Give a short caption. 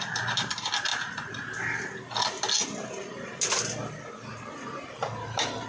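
Irregular sharp metallic clicks and clinks of a spanner working the bolts that hold the stator of an LG front-load washer's direct-drive motor.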